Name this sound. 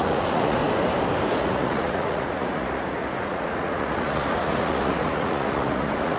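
ocean waves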